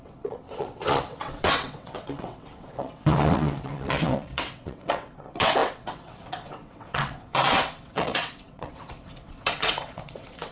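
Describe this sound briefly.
An Upper Deck The Cup hockey card tin box and the pack inside it being handled and opened on a glass counter: irregular clicks, taps and knocks with short bursts of rustling.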